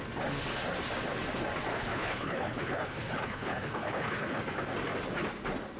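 Southern Pacific steam locomotive working slowly, its exhaust chuffing at an even beat of about three a second. A burst of steam hiss comes in about half a second in and lasts some two seconds.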